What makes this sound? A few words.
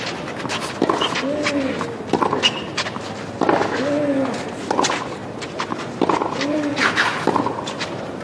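tennis rally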